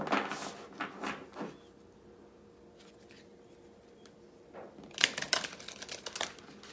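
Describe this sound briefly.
A deck of oracle cards being shuffled by hand, the cards rustling and clicking against each other. The sound comes in about nine short bursts with brief pauses between them.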